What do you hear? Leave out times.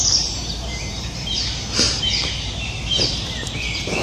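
Several songbirds singing together: a dense, overlapping chorus of short chirps and quick falling whistles.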